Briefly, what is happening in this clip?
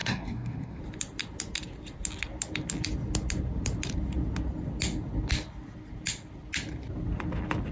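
Silicone pop-it bubbles on a toy doll's hair pressed by fingertips, each giving a sharp pop.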